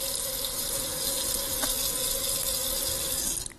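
Kitchen faucet running a thin stream into the sink: a faint, steady hiss that cuts off abruptly just before the end as the tap is shut.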